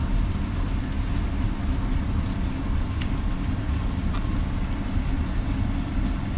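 Steady low rumbling hum of background machinery, with a faint high whine and a couple of faint light clicks.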